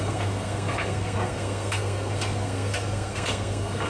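A Beko WTK washing machine and an Indesit IDV75 tumble dryer running side by side: a steady low hum with light, fairly regular clicks about twice a second.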